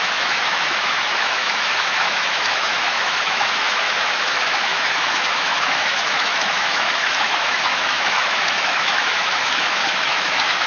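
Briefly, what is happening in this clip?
Steady, even rain-like hiss with faint scattered ticks, unchanging throughout.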